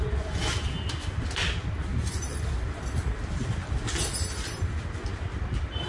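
Handling noise from a punching bag being unwrapped and tipped over: cardboard and plastic packaging rustling, a sharp knock about one and a half seconds in, and light metallic clinking from the bag's hanging chains.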